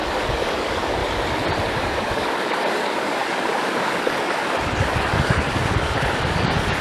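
Shallow river running over a stony riffle: a steady rushing of water. From about four and a half seconds in, low gusts of wind rumble on the microphone.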